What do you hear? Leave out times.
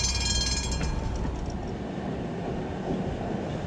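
Tram running on rails with a steady low rumble.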